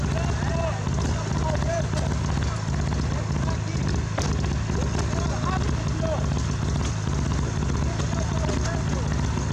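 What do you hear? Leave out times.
Onlookers talking indistinctly over a steady low rumble.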